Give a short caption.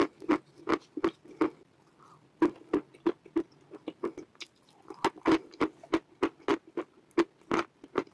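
Close-miked eating of chalk paste: a plastic spoon scraping a glass bowl and crunchy, wet chewing, heard as a quick run of sharp clicks and crunches.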